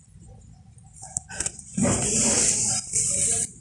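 African grey parrot growling while being held: two harsh, raspy growls about two seconds in, the second shorter.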